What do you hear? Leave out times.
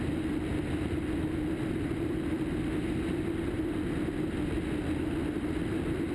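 Cessna 152's four-cylinder Lycoming engine and propeller running steadily in flight, mixed with a rush of wind over a camera mounted outside under the wing.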